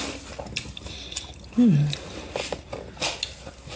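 Close-up eating sounds: wet chewing, lip smacks and clicks, with fingers being licked near the end. About two seconds in there is a short hum that falls in pitch.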